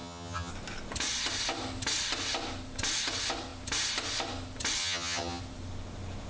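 HDAS-4 air-operated sheet metal shrinker cycling steadily, about one stroke a second, its jaws clamping and shrinking an aluminum flange as it is fed through. The strokes come more strongly from about a second in.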